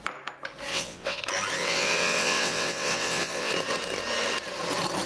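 A few light knocks, then an electric hand mixer runs steadily with a high motor whine, its beaters creaming soft butter with sugar in a glass bowl. The mixer cuts off shortly before the end.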